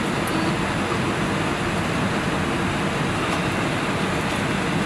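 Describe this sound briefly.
Steady hiss and hum inside an Airbus A320 cockpit parked at the gate before engine start: air-conditioning airflow and equipment fans.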